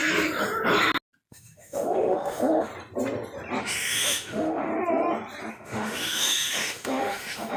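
Yorkshire sow grunting repeatedly, about once a second, while farrowing, with a short break in the sound about a second in.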